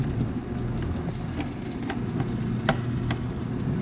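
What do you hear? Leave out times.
Molex bench crimper running empty, its electric motor humming steadily.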